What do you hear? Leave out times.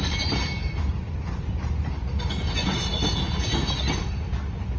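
Freight train of hopper and tank cars rolling slowly past: a steady low rumble of wheels on rail.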